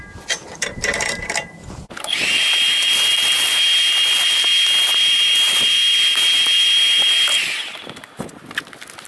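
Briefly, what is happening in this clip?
Handheld angle grinder grinding steel in several runs, each a steady high whine, one of them lower in pitch.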